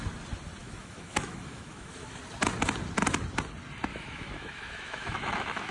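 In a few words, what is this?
fireworks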